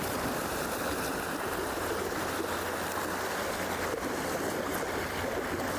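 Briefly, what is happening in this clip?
Loud, steady wind rumbling on the microphone, over sea water washing against shoreline rocks.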